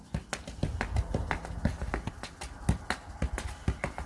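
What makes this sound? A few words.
basketball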